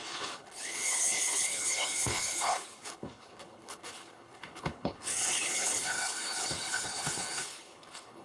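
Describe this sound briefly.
Cordless electric precision screwdriver whirring in bursts as it backs out the pentalobe screws of a MacBook Pro's bottom panel: two brief spins.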